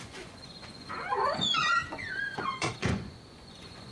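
A door creaking open in a long, wavering creak that slides up and down in pitch, followed by two sharp knocks about a quarter second apart. A faint steady high tone runs underneath.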